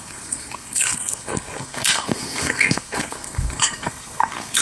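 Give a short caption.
Close-up wet chewing, biting and lip-smacking of a whole block of raw sashimi tuna eaten by hand.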